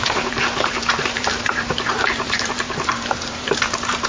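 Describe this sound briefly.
Miniature Pinscher puppy chewing and mouthing a piece of raw chicken.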